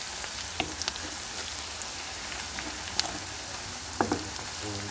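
Sliced onions sizzling in hot oil in a frying pan, stirred with a wooden spatula, with a steady hiss and scattered small pops and clicks as they soften.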